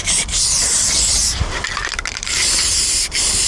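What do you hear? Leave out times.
Aerosol spray-paint can spraying in long hissing strokes that stop short and start again several times.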